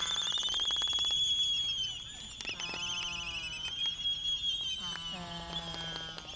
United States Minor Outlying Islands - Laysan albatross dancing ...
Laysan albatross dancing ... Sand Island ... Midway Atoll ... open lavalier on mini tripod ...